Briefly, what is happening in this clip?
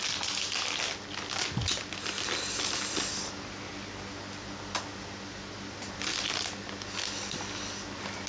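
Plastic instant-noodle packet crinkling as it is handled, in several short bursts, over a faint steady hum.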